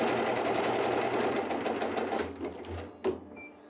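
Multi-head industrial embroidery machine stitching logos at speed: a loud, rapid, even needle chatter that dies away about two and a half seconds in, followed by a single click.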